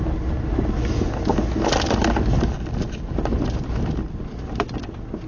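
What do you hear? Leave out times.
Vehicle driving slowly along a sandy dirt track, heard from inside the cab: a steady low engine and tyre rumble.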